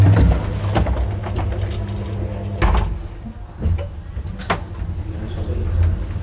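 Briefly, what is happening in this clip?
Elevator car's sliding doors closing.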